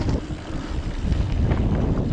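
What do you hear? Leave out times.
Mountain bike ridden over a rocky trail: wind buffets the microphone while the tyres and bike clatter over rocks.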